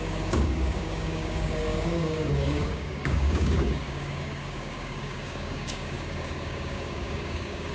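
Rear-loader garbage truck's engine and hydraulics running steadily while the compactor cycles through the rear hopper. A sharp knock comes about half a second in, then a short whine that bends in pitch and a louder clattering stretch around the middle, before the drone settles.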